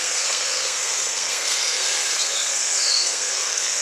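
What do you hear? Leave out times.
Steady high-pitched insect chorus in the garden.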